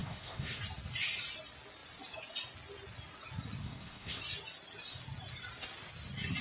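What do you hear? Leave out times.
A loud, steady, high-pitched hiss that does not let up.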